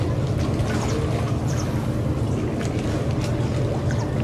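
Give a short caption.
Water splashing and lapping in irregular little crackles, over a steady low hum.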